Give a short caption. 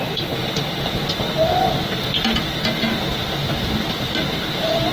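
Mandazi dough pieces frying in hot cooking oil with a steady sizzle. A wire skimmer gives scattered clicks against the pot.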